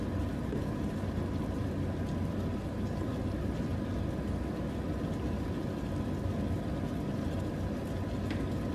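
Chicken afritada, a tomato-sauce stew, simmering in a frying pan: a steady bubbling hiss over a constant hum. There is a sharp click about half a second in, and a spatula stirs the pan later on.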